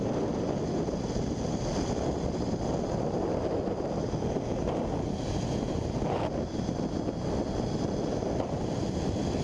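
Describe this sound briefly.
Rushing wind buffeting the microphone during a fast zipline ride, with a faint, steady high whine from the trolley's pulleys rolling along the cable.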